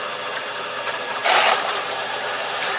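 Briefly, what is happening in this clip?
A LEGO machine's electric motors and plastic gears running, a steady whirr with frequent clicks and clacks of moving plastic parts.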